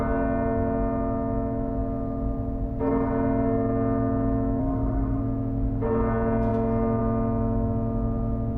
2 DPA 4060 recording the Midnight bells of the Munster Ulm
Ulm, Germany, December 2014